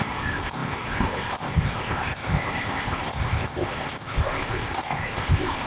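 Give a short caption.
Computer mouse button clicking, about a dozen faint clicks spaced irregularly with some in quick pairs, as faces of a 3D model are selected one after another.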